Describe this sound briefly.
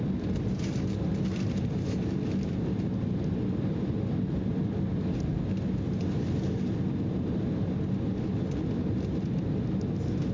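Cabin noise of an Embraer E190 airliner taxiing: its turbofan engines run at low taxi power in a steady low rumble with a constant hum, and a few faint clicks come through now and then.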